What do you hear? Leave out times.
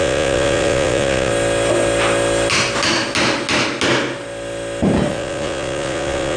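Handheld power saw running steadily as it cuts into the base of a wooden newel post, with sharp knocks as the blade catches.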